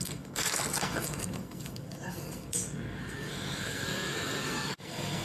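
Handling clicks and knocks, then a sharp click and a small motor spinning up into a steady high whine. The whine stops abruptly about four and a half seconds in.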